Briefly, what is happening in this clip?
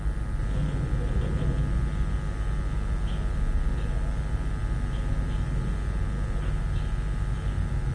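Steady electrical hum and buzz with hiss, the background noise of the recording setup, with a few faint ticks.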